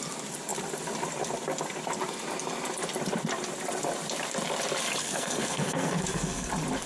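Hot oil in an electric deep fryer bubbling and sizzling with many small crackles as breaded whole pinfish are lowered into it. It grows a little louder over the seconds.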